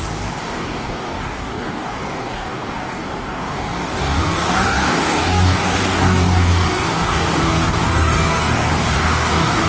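Class 143 Pacer diesel multiple unit coming into the platform: about three and a half seconds in its diesel engine drone grows louder, with a high whine over it that holds and rises slightly in pitch.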